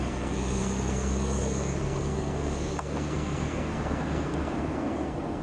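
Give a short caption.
Nova Bus LFS city bus pulling away.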